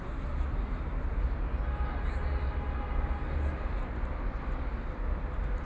Many tourists in the square, Traffic Sound, Street with moving pedestrians, Ships traveling through, Binaural recording, Zoom H6+ Soundman OKM II
25 November 2013, 13:50